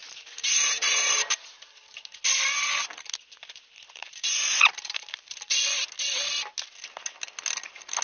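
Ratchet wrench worked in four quick strokes of rapid clicking, with small clicks and knocks between, undoing a 17 mm bolt by the gearbox mount.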